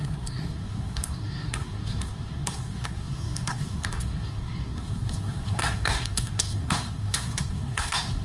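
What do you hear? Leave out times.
Small plastic and metal clicks from a screwdriver working the bottom-cover screws of an Acer Swift 3 SF315-51G laptop.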